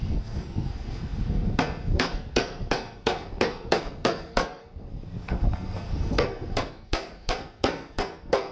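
Hammer driving nails through a wooden strip into plywood: two quick runs of about ten sharp blows each, roughly three a second, with a short pause between.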